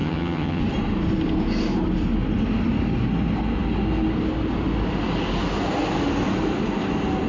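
Hong Kong double-decker tram running along its rails, heard from on board: a steady rumble of the steel wheels with a low, even hum.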